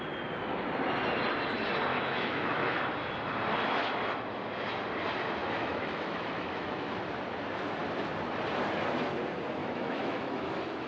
Sound effects > Other mechanisms, engines, machines
Boeing 737-223(F), UsaJet Airlines flyby, 150Mts close, last 2.77 miles for land procedure. Recorded with SONY IC Recorder. Mod. ICD-UX560F